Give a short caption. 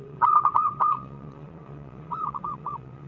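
Zebra doves (perkutut) calling.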